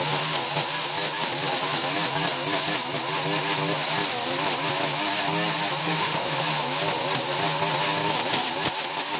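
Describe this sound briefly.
Petrol string trimmer (weed eater) engine running at cutting speed while its line cuts through tall grass. The engine note wavers slightly up and down as it works.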